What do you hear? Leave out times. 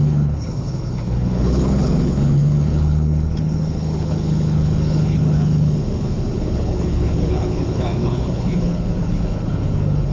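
Semi truck's diesel engine heard from inside the cab while driving, a steady low rumble that pulls harder.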